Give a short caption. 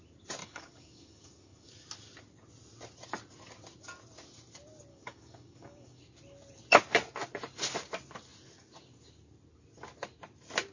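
Plastic radiator fan shroud being tugged and wiggled against the radiator, knocking and rattling in irregular clusters of sharp clicks. It won't come free because zip-tied transmission cooler lines are holding it down.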